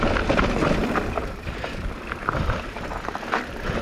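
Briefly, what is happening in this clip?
Focus SAM2 enduro mountain bike riding downhill over a rough dirt and rock trail: tyre noise with frequent knocks and rattles from the bike, over a low wind rumble on the microphone.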